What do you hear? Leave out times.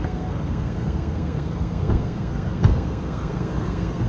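Steady mechanical hum of the fifth wheel's six-point automatic leveling system running as its jacks level the camper.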